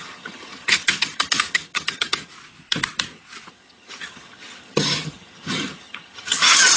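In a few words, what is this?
drill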